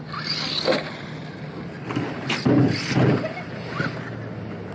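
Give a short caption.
Children's voices and scattered clicks.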